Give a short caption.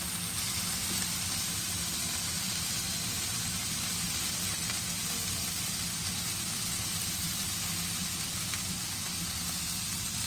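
Green beans and garlic sizzling steadily as they stir-fry in a hot pan, over a low steady hum.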